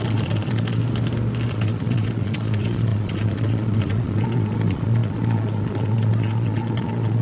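Newborn Ragdoll kittens suckling at their mother: a dense run of small wet clicks and smacks, over a low steady hum.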